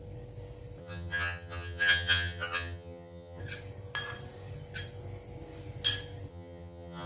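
A spoon clinking against a white ceramic bowl while charmoula marinade is scraped out over a tagine: a quick run of sharp, briefly ringing clinks about a second in, then a few single clinks spaced out toward the end.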